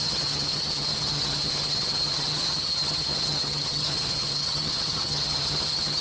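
Small camera drone's propellers and motors whining steadily in flight: a high whine that wavers slightly in pitch, over a low hum.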